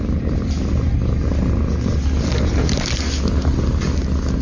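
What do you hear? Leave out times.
Kitten purring close up, a steady low rumble.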